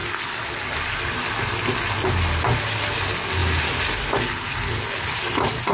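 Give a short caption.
Chayote strips stir-frying in a non-stick pan with a steady sizzle while a silicone spatula turns them.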